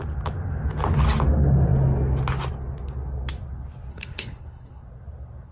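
Small plastic bags being handled: scattered crinkles and light clicks, thinning out toward the end.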